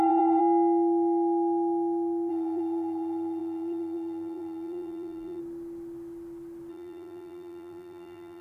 Pl. du Capitaine Nicod, La Sentinelle, France - La Sentinelle - Département du Nord - Église Ste Barbe - Tintements.
La Sentinelle - Département du Nord
Église Ste Barbe
Tintements.
Hauts-de-France, France métropolitaine, France